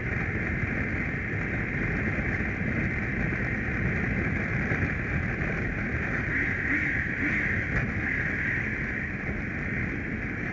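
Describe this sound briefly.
Steady wind rush and road noise on the microphone of a BMW adventure motorcycle riding at a constant speed, with the engine running low underneath. The sound stays even, with no gear changes or revving.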